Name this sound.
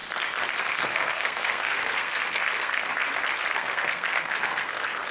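crowd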